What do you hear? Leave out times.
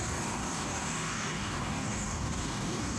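Steady low rumbling outdoor noise.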